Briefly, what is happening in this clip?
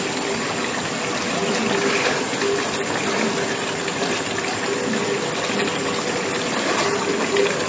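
Goat meat in a wet masala bubbling and sizzling in a karahi as it is sautéed, the water in the masala cooking off before the oil separates. A wooden spatula scrapes and knocks against the pan now and then.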